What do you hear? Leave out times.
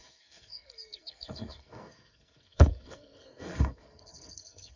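Birds chirping, with several rapid trills of short, evenly spaced notes, over quiet open-air background.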